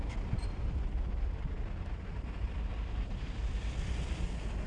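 Wind buffeting the microphone in a low, steady rumble.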